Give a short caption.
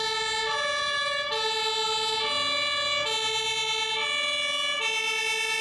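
German fire engine's two-tone siren (Martinshorn), alternating steadily between a lower and a higher pitch.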